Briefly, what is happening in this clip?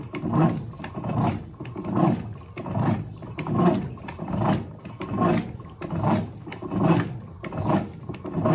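Electrolux Turbo Acqua Jet 15.2 kg direct-drive top-loading washing machine in its agitation stage.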